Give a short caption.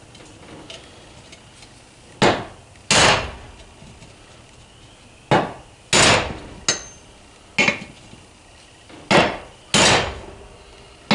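Hammer blows on a socket used as a makeshift bearing driver, knocking a new bearing into its bore in an NP208 transfer case half. About twenty sharp metallic strikes, irregularly spaced and often in pairs.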